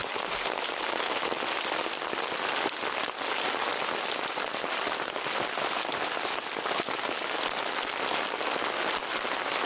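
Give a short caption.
Heavy rain pouring onto a canvas tarp shelter, a dense steady hiss.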